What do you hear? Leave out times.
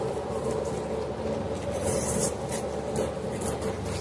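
Rolls of dimes being handled: paper coin wrappers rubbing and rustling.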